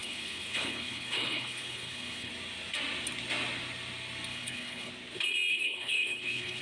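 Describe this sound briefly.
A spanner working a car's belt-adjuster bolt.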